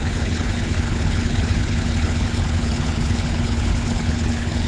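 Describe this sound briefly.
Several vintage tractor engines idling together, a steady low, pulsing run.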